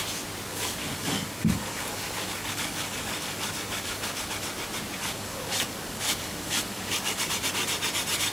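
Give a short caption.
Foam sponge brush rubbing in quick, repeated strokes over gold leaf on a vase, brushing away the loose excess leaf.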